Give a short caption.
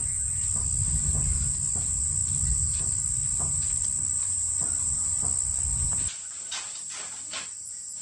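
Insect chorus chirring steadily at a high pitch.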